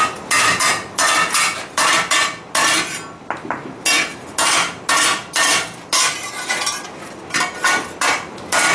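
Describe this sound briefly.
Hand hammer striking a hot steel pan blank over a steel cylinder on the anvil.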